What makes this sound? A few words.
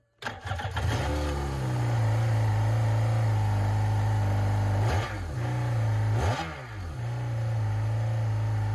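jet ski engine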